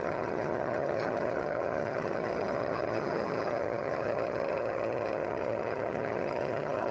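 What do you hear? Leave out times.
A vehicle engine running steadily, an unbroken drone with a faint tone that drifts slowly in pitch.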